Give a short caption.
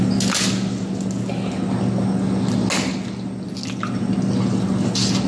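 Crab-leg shells cracking and sauce-coated seafood squelching in gloved hands.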